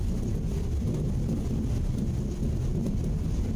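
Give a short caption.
Steady rain on a moving car together with tyre noise on the wet road, heard from inside the cabin: a constant heavy noise with no breaks.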